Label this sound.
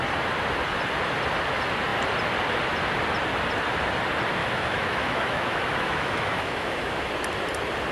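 waterfall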